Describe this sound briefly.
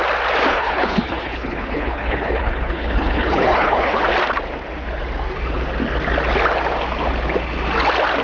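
Rushing water.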